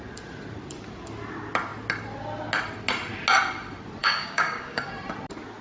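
Metal fork clinking and tapping against a dinner plate while spreading cauliflower rice: a quick run of about ten sharp clinks that starts about one and a half seconds in, preceded by a few faint ticks.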